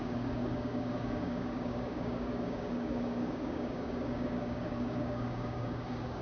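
Steady hum of an electric fan motor with an even airy hiss, heard in a small tiled bathroom.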